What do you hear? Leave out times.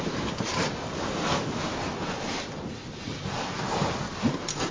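A caver's suit and hauled bag scraping, rustling and knocking against rock while squeezing through a narrow cave passage: irregular scuffs and bumps, with louder knocks now and then.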